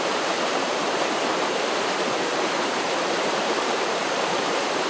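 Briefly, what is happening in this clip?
Shallow rocky stream flowing over stones: a steady, even rush of running water.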